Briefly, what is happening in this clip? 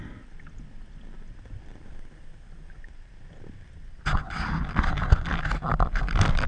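Water sloshing and bubbling picked up by a GoPro in its waterproof housing while it is moved through shallow sea water by a snorkelling diver. It is a low, dull wash with louder rushes now and then.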